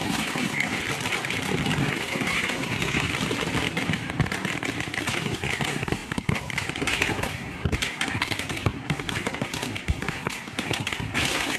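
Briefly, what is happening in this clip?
A long string of firecrackers burning along the ground, going off in a rapid, unbroken run of sharp bangs and crackles.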